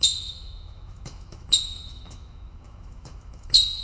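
Sneaker soles striking and squeaking on a fencing strip during quick advance-retreat footwork. Three sharp squeaking steps come about a second and a half apart, each with a brief high ring, and fainter foot taps fall between them.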